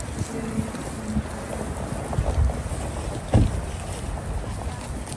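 Wind buffeting the microphone as an uneven low rumble, strongest at the start, with two short knocks, one about three and a half seconds in and one near the end.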